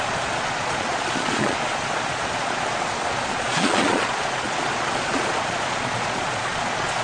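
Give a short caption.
Steady outdoor rushing noise.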